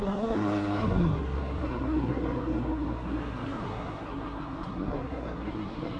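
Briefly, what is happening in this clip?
Car engines passing on a city street: one engine note holds steady.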